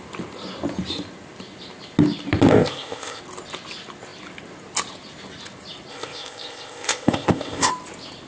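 Close-up eating sounds: chewing and mouth clicks while food is eaten by hand, with a few short, louder crackles, one cluster about two seconds in and another about seven seconds in.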